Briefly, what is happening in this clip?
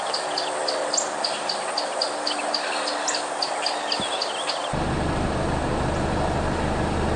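Steady distant traffic noise.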